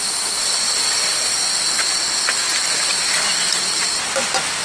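Insects singing in a steady, high-pitched chorus that stops about four seconds in, with a few light clicks near the end.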